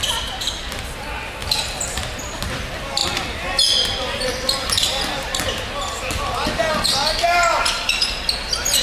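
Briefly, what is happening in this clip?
A basketball dribbled on a hardwood gym floor, with short high squeaks of sneakers on the court, over the chatter of spectators and players echoing in a large gym.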